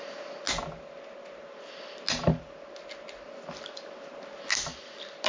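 Brittle plastic of a car key shell cracking and snapping as it is broken away piece by piece. There are four sharp snaps, and the second is quickly followed by another.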